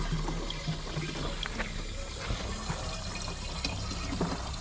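Water running from a tap into a plastic chicken waterer as it fills, with a few small clicks and knocks of the plastic being handled.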